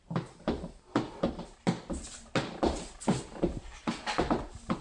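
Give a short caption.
Plastic squeegee worked over wet tint film on the inside of a car's rear window: quick rubbing, scraping strokes against the glass, in bursts separated by short pauses.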